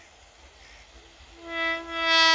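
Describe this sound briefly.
Locomotive horn of an approaching Indian Railways express.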